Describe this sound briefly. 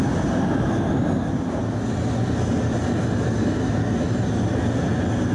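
Steady, loud roar of foundry machinery running.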